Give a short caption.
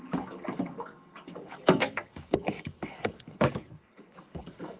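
Irregular knocks and clunks of handling on a metal boat, as people move on the cabin roof and work a rope at the rail.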